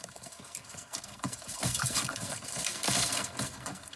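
Wire-mesh crawfish trap being handled and shaken, a run of metallic rattles and clanks, loudest about two to three seconds in.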